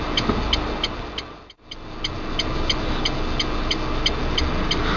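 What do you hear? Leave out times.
Car engine idling, heard from inside the cabin.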